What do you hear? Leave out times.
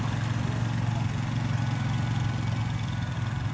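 ATV engine running steadily as its wheels churn through a flooded mud pit.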